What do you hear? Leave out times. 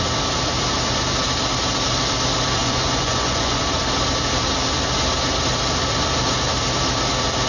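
John Deere combine running and unloading corn through its auger into a semi trailer: a steady, even hiss over a low engine hum.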